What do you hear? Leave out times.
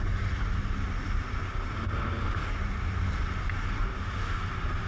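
Jet ski running at speed across open water, its engine and the rushing spray buried under heavy wind buffeting on the microphone.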